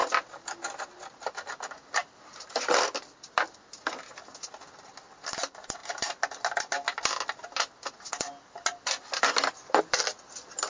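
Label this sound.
metal parts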